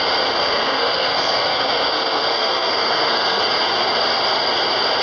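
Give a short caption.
Steady hissing drone of a passenger ferry's interior while underway, from its engines and ventilation, with a few faint steady high tones running through it.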